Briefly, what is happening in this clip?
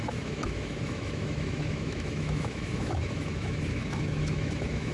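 Low steady hum with four sharp plastic clicks and knocks.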